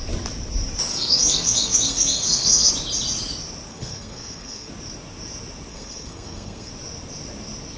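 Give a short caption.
Birds calling over a steady high insect drone.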